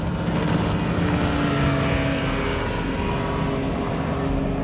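Hot rod race boat running at speed across open water, its engine giving a loud, steady drone over a hiss of water and wind.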